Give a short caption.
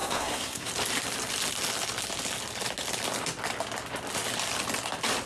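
A cardboard cereal box is handled and opened, giving a few faint ticks and taps.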